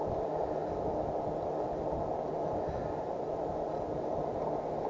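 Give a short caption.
Steady wind rush on the microphone while riding an e-bike, with a faint steady hum beneath it.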